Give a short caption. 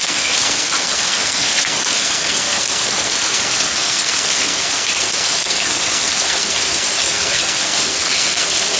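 Heavy rain falling steadily on wet asphalt and paving, a dense even patter of drops splashing on the surfaces.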